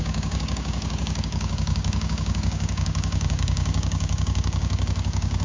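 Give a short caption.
2017 Moto Guzzi V7 III Special's air-cooled transverse V-twin idling through Mistral short slip-on silencers, probably with their dB-killer baffles still fitted.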